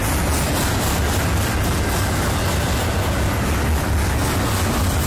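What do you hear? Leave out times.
Double-stack intermodal freight train's container well cars rolling past, a loud steady rumble of steel wheels on rail.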